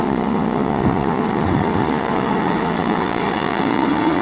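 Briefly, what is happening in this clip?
Steady low engine hum carried across open harbour water from a container ship and its tug, over an even wash of wind and water noise.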